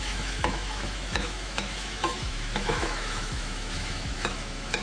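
Soaked moong dal and chopped vegetables sizzling in a little oil in a stainless steel pan while a metal spoon stirs them, with repeated scraping clicks of the spoon against the pan.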